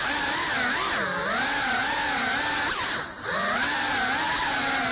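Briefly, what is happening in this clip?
Brushless motors and propellers of a GEPRC Cinelog 35 ducted cinewhoop FPV drone whining in flight, the pitch swinging up and down with the throttle.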